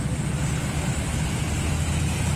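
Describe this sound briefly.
A vehicle engine idling, a steady low hum.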